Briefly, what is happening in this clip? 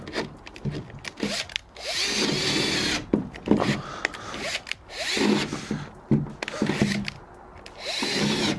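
Cordless drill boring holes through a wooden van floor panel, running in several short bursts with pauses between.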